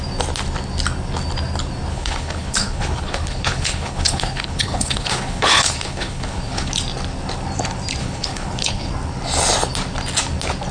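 Close-miked eating: chewing crunchy pan-fried rice-flour cake with egg and shredded green papaya, with many sharp crunches and clicks. A longer slurp as strands are drawn in comes about ten seconds in.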